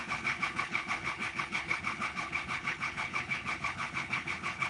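Starter motor cranking the Hyundai Galloper's diesel engine in an even rhythm of about five compression strokes a second, with a high starter whine, without the engine catching. The owner suspects air in the fuel system after it ran low on diesel, and the battery is starting to weaken.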